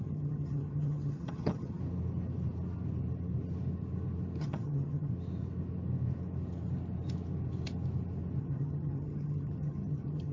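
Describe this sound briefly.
Carving knife paring thin shavings from a basswood ball: a run of short, crisp, irregular cutting ticks. A steady low hum sits underneath.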